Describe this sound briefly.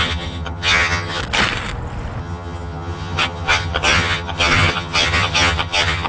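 Ferrocerium rod struck with the spine of a knife, throwing sparks onto tinder of dry leaves and wood shavings.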